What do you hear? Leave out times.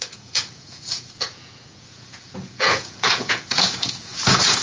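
Shopping bag being rummaged through: a few faint clicks and a knock.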